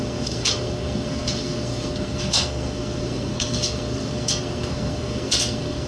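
Someone chewing with their mouth close to the microphone, about six sharp lip smacks and mouth clicks spaced a second or so apart, over a steady background hum.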